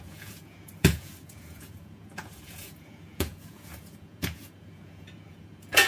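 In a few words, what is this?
kitchen utensils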